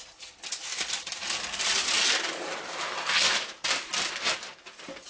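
Masking paper and painter's tape rustling and crackling as a speaker box is masked off, in uneven bursts that are loudest about two seconds and three and a half seconds in.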